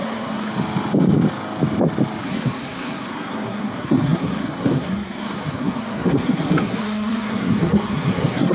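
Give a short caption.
Electric recumbent cycle in motion.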